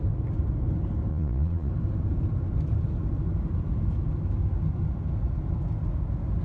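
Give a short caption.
Steady low rumble of road and wind noise heard inside the cabin of a moving vehicle.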